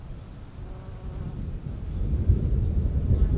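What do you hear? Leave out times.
Crickets chirring steadily as a high, even pulsing drone.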